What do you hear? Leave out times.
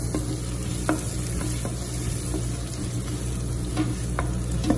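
Chopped onion and garlic sizzling in oil in a stainless steel pan while being stirred with a spatula, with frequent clicks and taps of the spatula against the pan.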